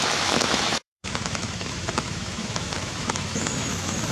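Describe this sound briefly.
Rain pattering steadily, with many small ticks of drops.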